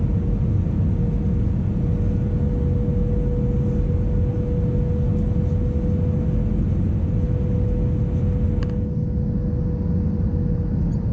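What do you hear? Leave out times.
Steady cabin noise inside an Airbus A318 airliner on its descent: a deep rush of airflow with a steady hum from the turbofan engines.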